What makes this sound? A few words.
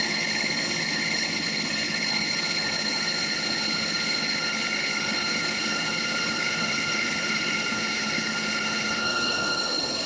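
CNC lathe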